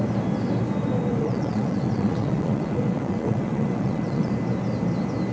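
Outdoor background ambience: a steady low rumble with short runs of high, quickly falling chirps from small birds, a few times.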